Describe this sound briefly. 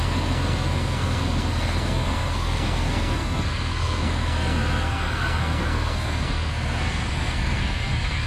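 A Ford Model T's four-cylinder engine running steadily at road speed, mixed with wind and tyre noise in the open cab.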